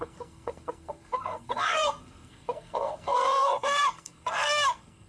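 A chicken clucking in a quick run of short clucks, then giving several loud squawks as it is grabbed and pulled out of a bamboo cage: alarm calls at being caught and handled.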